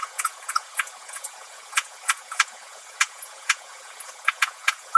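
Kitchen knife striking a plastic cutting board as a carrot is cut into thin strips, sped up: sharp, irregular clicks, about three or four a second.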